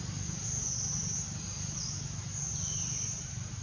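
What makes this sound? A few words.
cicadas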